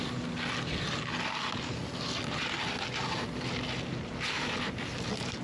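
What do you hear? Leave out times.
Fillet knife scraping in several short strokes as it separates the skin from a fish fillet, over a steady low hum.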